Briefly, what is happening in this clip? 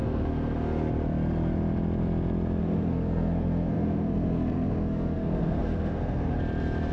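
ATV engine running steadily while riding.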